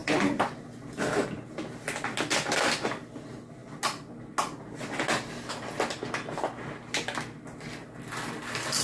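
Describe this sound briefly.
Coffee being tipped out of a bag into a cup.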